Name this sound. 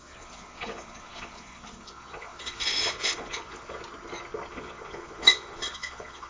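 sink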